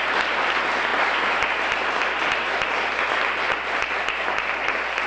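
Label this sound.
applause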